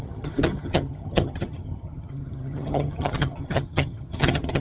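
A series of irregular knocks and thumps on a boat's fiberglass deck and fittings, over a low steady rumble.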